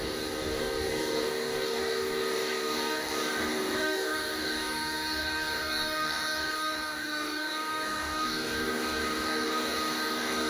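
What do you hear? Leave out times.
JR Vibe 55 RC helicopter's O.S. nitro glow engine and rotors running in flight.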